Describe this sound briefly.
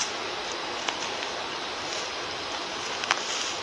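Hand garden cultivator's tines scratching through dry soil and mulch: a steady scratchy rustle with a few sharp light clicks.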